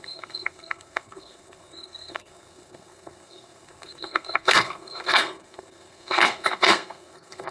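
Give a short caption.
Sharp metallic clicks and clanks of a 10 mm socket on an extension, worked on bolts on a motorcycle engine's top end.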